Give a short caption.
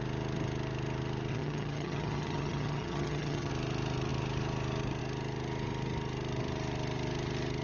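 Small engine of a Casorzo two-wheel tractor running steadily while it pulls a rotating disc plow through the soil.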